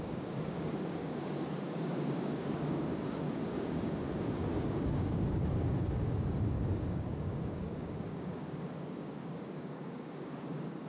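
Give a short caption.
Ocean surf washing in over a rocky shore.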